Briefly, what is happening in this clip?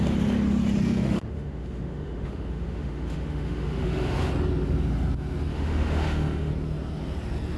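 Road traffic: motor vehicle engines running and passing.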